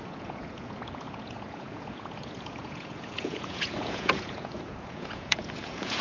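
Water lapping and splashing against a kayak on a river, with a steady wash of water noise and, in the second half, a few sharp clicks and knocks.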